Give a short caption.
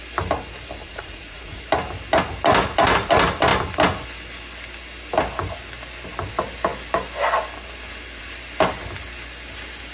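Onions and mushrooms sizzling in a frying pan while a wooden spatula scrapes and stirs against the pan in bursts of quick clicks.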